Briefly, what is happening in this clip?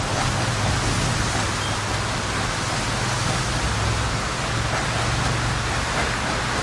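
Steady rushing hiss of a thunderstorm front, with wind and rain.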